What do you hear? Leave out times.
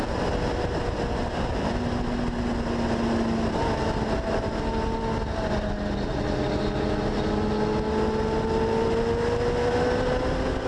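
Motorcycle engine running at speed under heavy wind noise on the microphone; its pitch climbs slowly under throttle and steps down several times, as on gear changes and corner entries.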